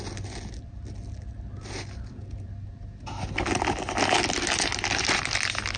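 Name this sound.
tissue paper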